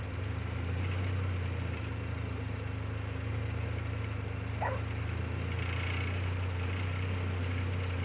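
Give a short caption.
A vehicle engine idling steadily with a low hum.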